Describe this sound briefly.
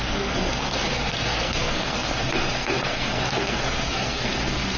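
Leafy greens sautéing in a hot pan, a steady sizzle, with several sharp knocks of cookware being handled.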